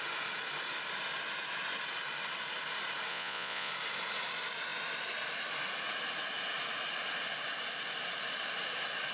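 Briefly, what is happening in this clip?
SECR C Class steam locomotive's safety valves blowing off: a loud, steady hiss of steam venting, the sign that the boiler has reached full working pressure.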